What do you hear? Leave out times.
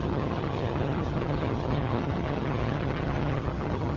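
Helix 150 go-kart's 150cc single-cylinder engine running as the kart drives over grass.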